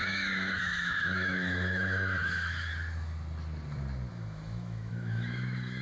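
Daihatsu Charade GTti's turbocharged three-cylinder engine pulling hard as the tyres squeal through a tight bend for about three seconds. The engine note then drops and settles, and a second, shorter tyre squeal comes near the end.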